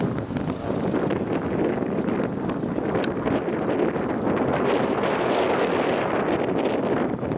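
Wind buffeting the camcorder microphone: a steady low rumbling noise that swells somewhat in the second half.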